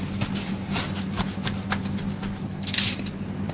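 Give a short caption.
Light rubbing and small taps of fingers dabbing pork skin with kitchen paper.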